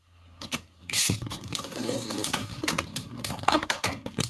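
Beyblade spinning top clattering in a plastic stadium: a dense, irregular run of rapid clicks and scrapes that starts about a second in.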